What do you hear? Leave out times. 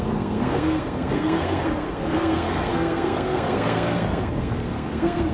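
Outlaw sprint car engine heard from inside the cockpit.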